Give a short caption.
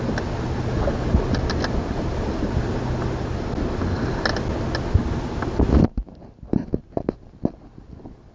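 A boat trolling slowly on its Yamaha outboard at about 1200 RPM. A steady rush of engine, water and wind with a faint low hum runs with scattered clicks and knocks.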